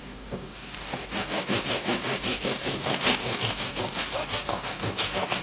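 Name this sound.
bread knife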